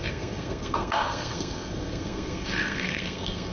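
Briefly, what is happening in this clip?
Ping pong ball batted by a cat, clicking and bouncing on a hard vinyl tile floor: a few sharp clicks.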